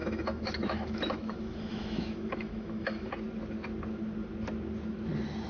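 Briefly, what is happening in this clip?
Steel gears of an Eaton RTLO16913A 13-speed truck transmission being turned and shifted by hand in the open case, giving irregular metallic clicks and clinks of gear teeth over a steady low hum.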